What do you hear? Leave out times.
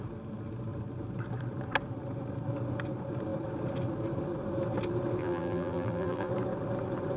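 Steady road and wind rumble from riding a bicycle on an asphalt lane: tyres rolling and wind buffeting the camera microphone.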